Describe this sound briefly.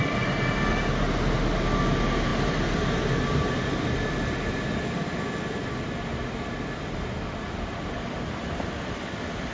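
Train approaching, several whining tones slowly falling in pitch as it grows louder.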